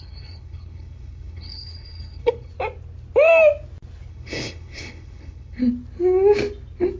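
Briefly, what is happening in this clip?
A person laughing in short, breathy bursts and squeals, broken up by gasps.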